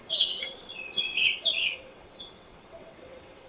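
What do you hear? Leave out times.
Forest birdsong: several small birds chirping and trilling in short, high phrases throughout, with a fainter lower call repeating in the background and a few soft low thumps.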